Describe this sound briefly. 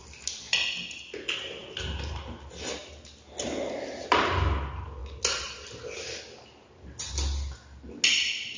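Close-up eating sounds of rice with fish curry being eaten by hand: wet squishing as fingers mix rice on steel plates, chewing and lip smacking. Scattered light clicks and taps against the metal plates, with a few dull thumps.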